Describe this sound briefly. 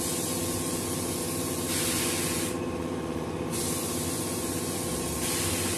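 Concrete batching plant machinery running: a steady hum of motors with several tones.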